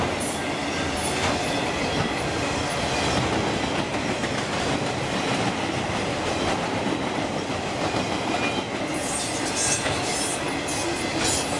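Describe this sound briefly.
Freight train of auto rack cars rolling past close by: a steady rumble of steel wheels on rail.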